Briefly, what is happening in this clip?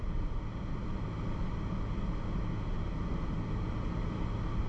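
Steady low road rumble heard from inside the cabin of a moving car.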